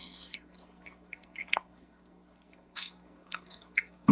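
Close-miked chewing of a mouthful of syrupy pancake: soft wet mouth clicks and smacks. Near the end comes a hummed "mmm" about a second long.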